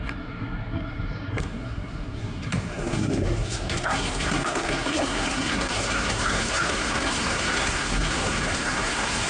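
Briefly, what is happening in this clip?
Push-button flush valve flushing a GBH toilet.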